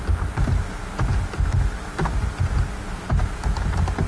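Typing on a computer keyboard: a word typed out as irregular key clicks.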